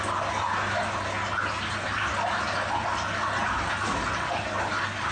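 Aquarium water trickling and bubbling continuously, with a steady low hum beneath.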